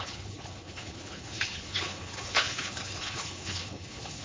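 Sheets of paper being handled: faint scattered rustles and soft ticks, over a low steady room hum.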